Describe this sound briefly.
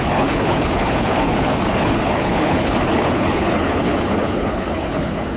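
Tokaido Shinkansen bullet train crossing the Sagami River bridge at high speed.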